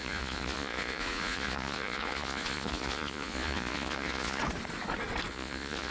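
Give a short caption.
Mountain bike riding down a rough dirt trail: continuous tyre rumble on dirt and stones with frequent knocks and rattles from the bike, and wind buffeting the microphone.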